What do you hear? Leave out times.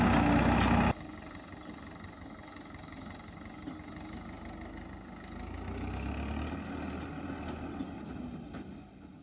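Diesel tractor engine running steadily.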